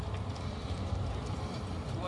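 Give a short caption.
Outdoor parking-lot background.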